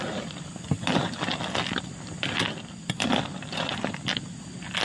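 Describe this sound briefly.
Freshwater snail (langkitang) shells clinking and clattering against each other and the pot in irregular clicks.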